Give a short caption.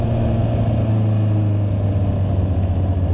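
Honda CB650R's inline-four engine running under way: its note climbs under throttle and drops sharply at each gear change, several times.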